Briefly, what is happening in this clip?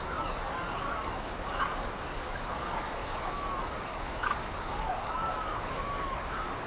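Rural outdoor ambience.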